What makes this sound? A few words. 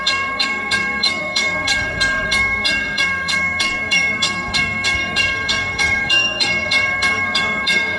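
crossing bell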